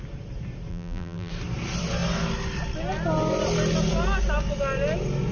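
Steady low rumble of a car's engine and tyres heard from inside the cabin while driving, growing louder with a rush of noise about one and a half seconds in. From about halfway, a high-pitched voice rising and falling in pitch is the loudest sound.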